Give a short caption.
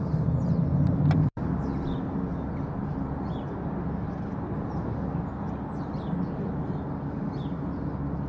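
Outdoor ambience: a steady rumble of distant traffic, with occasional short bird chirps.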